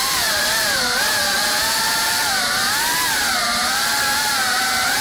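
GEPRC Cinelog 35 cinewhoop's brushless motors and ducted propellers whining, the pitch wavering up and down with the throttle. Near the end the whine glides down and cuts off with a few clicks as the drone comes down onto the ground and the motors stop.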